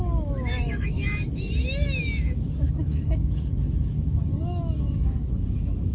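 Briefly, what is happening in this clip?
Steady low rumble of an airliner cabin in flight, with a young child's voice calling and babbling over it in short rising-and-falling bursts.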